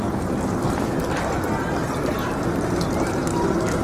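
Water running steadily from the spout into a shrine's stone purification basin (temizuya).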